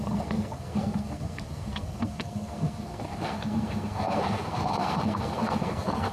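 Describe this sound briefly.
A motor vehicle running on the road.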